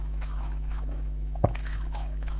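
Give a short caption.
A person biting and chewing crumbly purple pastries close to a lapel microphone, a steady run of sharp, wet crunches with a few louder bites, over a low steady hum.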